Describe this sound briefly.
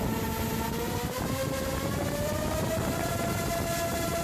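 Four brushless quadcopter motors (three 2207 2100 kV and one 2206 2250 kV) spinning King Kong 6040 propellers, throttled up to full.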